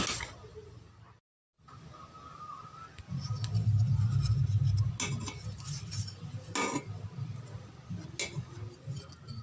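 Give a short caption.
Metal cookware of an aluminium idli steamer clattering.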